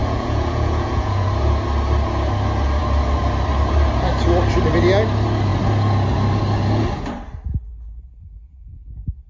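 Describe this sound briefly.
Yamaha MT-09 Tracer's three-cylinder engine being started.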